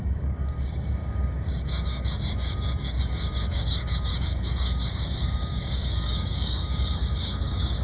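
A small stiff-bristled hand brush scrubbing the face of a headstone in rapid back-and-forth strokes, starting about one and a half seconds in.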